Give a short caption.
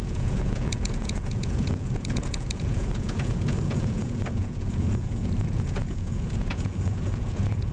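Car driving on a gravel road: a steady low rumble of engine and tyres, with frequent small ticks and crackle of gravel under the tyres.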